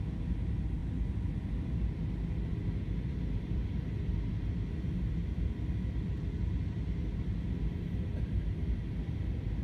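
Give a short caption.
Steady low rumble inside an Airbus A320-200 passenger cabin on approach, engine and airflow noise heard at a window seat over the wing, with faint steady whining tones above it.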